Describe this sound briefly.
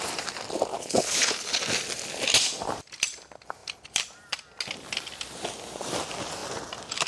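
Handling noises from pitching a tent: tent fabric rustling and crinkling, with clicks and knocks from the parts.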